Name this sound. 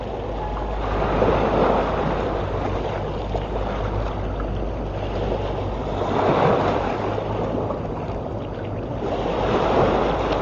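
ambient noise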